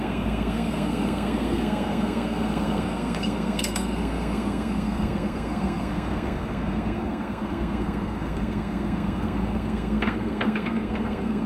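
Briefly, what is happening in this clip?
Diesel engine of a JCB 3DX Super backhoe loader running hard as it tows a stuck pickup truck out of a drain.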